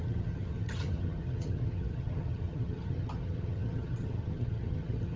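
Steady low hum, with about four faint clicks from a plastic pack of press-on nails being opened and handled.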